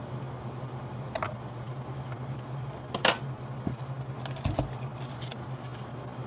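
Metal tweezers clicking and tapping against LEDs on an aluminium LED board: a few sharp clicks, the loudest about three seconds in, followed by a run of small ticks and a dull knock. A steady low hum runs underneath.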